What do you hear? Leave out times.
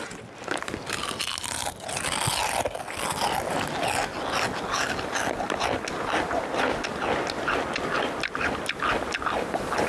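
A person eating loudly and messily with the mouth open.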